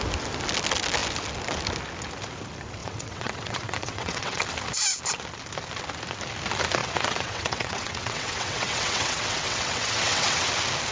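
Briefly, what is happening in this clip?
Steady rain with gusting wind.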